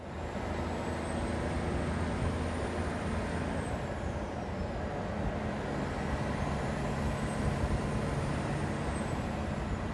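Peterbilt semi truck running at highway speed alongside, its steady engine drone mixed with tyre and road noise. A thin high whistle rises and falls twice, and the engine note gets louder near the end.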